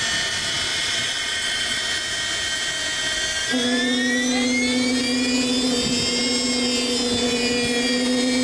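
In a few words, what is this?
jet engine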